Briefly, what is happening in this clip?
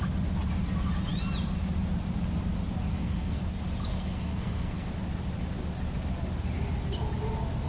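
Tropical forest soundscape.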